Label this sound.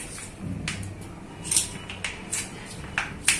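spoon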